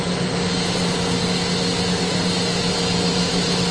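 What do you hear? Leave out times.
Steady hum of a Long Island Rail Road M7 electric railcar, heard inside its small restroom.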